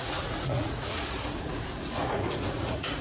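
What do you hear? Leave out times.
Scattered light clicks and knocks of aluminium frame parts being handled and fitted by hand.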